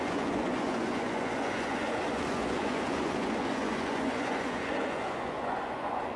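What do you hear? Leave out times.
Seibu 20000 series electric train passing close by at speed, its wheels running on the rails.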